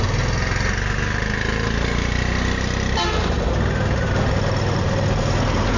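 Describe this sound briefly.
Engine of a road vehicle running with a steady low rumble and road noise while riding through night traffic, with vehicle horns sounding now and then.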